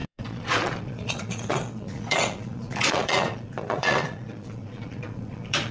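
White wire shelf racks clattering and clinking as they are handled, stacked and set down on a glass tabletop: a string of sharp knocks, the loudest in the middle, over a steady low hum.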